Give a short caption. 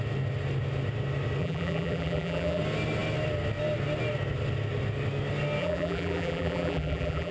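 Ski-Doo MXZ 380 snowmobile's fan-cooled two-stroke twin running under way, its pitch rising and falling several times as the throttle is worked.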